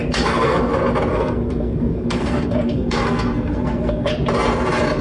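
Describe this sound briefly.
A kitchen knife scraping finely chopped red onion off a textured clear cutting board, a series of short scrapes.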